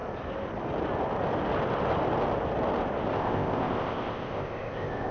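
Slow Flyer 1400 RC plane in flight, heard from its onboard camera: a loud, steady rush of propeller and airflow noise with a faint whine on top.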